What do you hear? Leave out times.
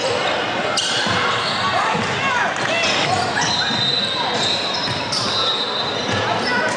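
Basketball game sounds in a large gym: the ball bouncing on the hardwood court amid shouting voices of players and spectators, with the hall's echo. It begins after a moment of silence.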